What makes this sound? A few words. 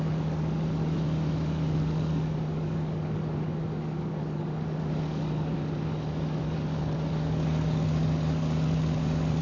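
motor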